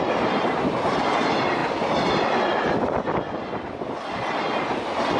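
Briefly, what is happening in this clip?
Freight train of container flatcars passing at close range.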